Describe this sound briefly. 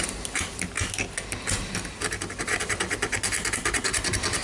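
Scraping and scrubbing on a Makita cordless drill's metal battery contact terminal to clean off corrosion.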